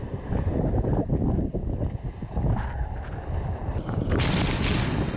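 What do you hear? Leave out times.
Wind buffeting the microphone and water rushing past a racing catamaran sailing fast, with a few sharp knocks and rattles from lines and deck gear.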